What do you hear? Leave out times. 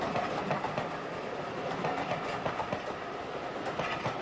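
Steam-hauled train heard from aboard, wheels clicking rapidly over the rail joints.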